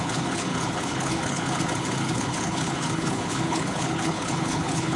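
Metal lathe running steadily with the carriage on power feed, a knurling tool rolling a pattern into a plastic cylinder; an even machine hum with a few steady tones.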